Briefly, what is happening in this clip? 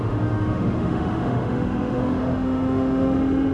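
Volkswagen Golf Mk3 VR6's 2.8-litre 12-valve V6, heard from inside the cabin, accelerating hard.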